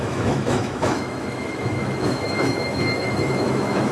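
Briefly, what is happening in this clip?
Seaton Tramway narrow-gauge electric tram running along the track, heard from inside: a steady low hum and rumble.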